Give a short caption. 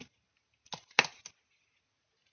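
Small plastic ink pad tapped again and again against a rubber stamp mounted on a clear acrylic block to ink it, giving a run of sharp plastic clicks and taps.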